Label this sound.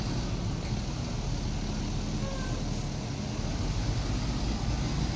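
bus engine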